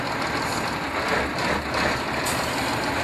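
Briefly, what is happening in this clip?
Tatra trial truck's diesel engine running, with scattered knocks and clatter over it for the first part.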